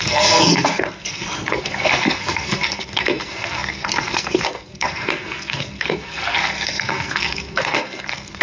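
A hand mixing raw mango pieces coated in oil and chilli powder in a plastic tub, making avakaya pickle: wet squelching and rustling with many irregular clicks and knocks as pieces hit the tub.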